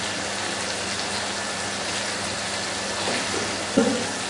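Onion, tomato and spice-powder masala sizzling steadily in hot oil in a steel wok. A short click sounds near the end.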